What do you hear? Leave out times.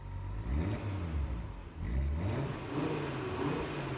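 2022 Audi RS3's 2.5-litre turbocharged five-cylinder engine, revved hard several times while standing still: it idles.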